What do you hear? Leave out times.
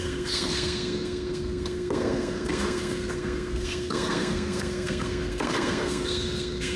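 Tennis rally on an indoor hard court.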